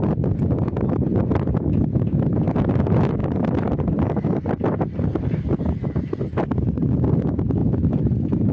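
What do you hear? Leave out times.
Wind buffeting the microphone: a steady, loud low rumble that gusts up and down.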